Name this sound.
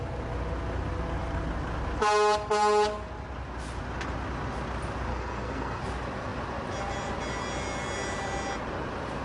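air horn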